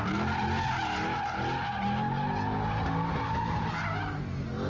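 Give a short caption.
Car spinning donuts at a street sideshow: its tyres screech steadily while the engine revs up and down beneath, the pitch of both wavering as the car circles.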